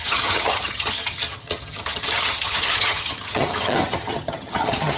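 A cardboard product box and its packaging being handled and opened by hand: steady crinkling and rustling, with two quick knocks close together about two-thirds of the way through.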